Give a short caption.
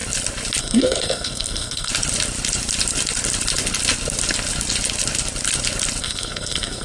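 Underwater crackle: a dense, steady sizzle of many small irregular clicks, of the kind snapping shrimp make on rocky seabeds.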